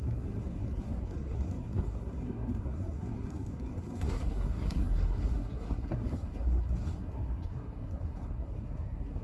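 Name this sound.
car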